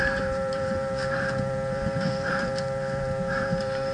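Steady electrical hum made of several steady tones, with a soft pulse repeating about once a second.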